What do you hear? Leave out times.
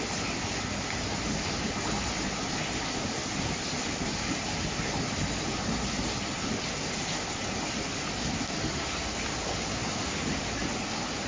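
Spoon stirring thick rice-flour batter in a bowl, a continuous wet stirring sound over a steady background hiss.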